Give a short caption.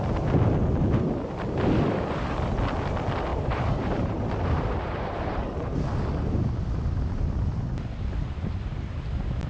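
Wind rushing over an action camera's microphone during a paraglider flight: a loud, steady low rumble that swells and eases with the gusts.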